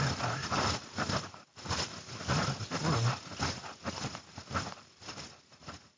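Irregular crunching and rustling from the moving camera, with a man's low, muffled muttering.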